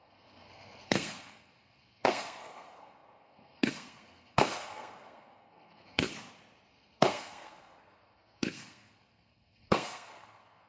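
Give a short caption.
Aerial fireworks exploding one after another.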